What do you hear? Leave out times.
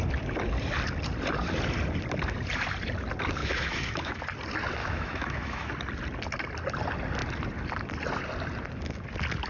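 Wind rumbling on the microphone over choppy open water, with small splashes and slaps of water against the kayaks throughout.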